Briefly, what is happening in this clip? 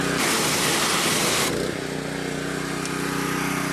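An engine runs steadily throughout.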